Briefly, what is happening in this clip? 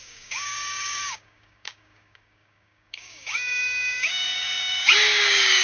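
INGCO 20V brushless cordless drill motor running in repeated bursts, its whine rising as it spins up and falling as it winds down.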